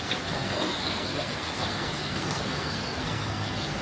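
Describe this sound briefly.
Outdoor ambience.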